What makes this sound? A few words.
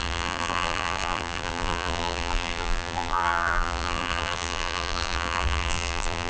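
bird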